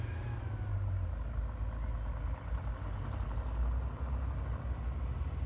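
Heavy tank and armoured-vehicle engines running as several tracked vehicles drive around a dirt track: a deep, steady rumble, with a faint thin whine rising briefly about three and a half seconds in.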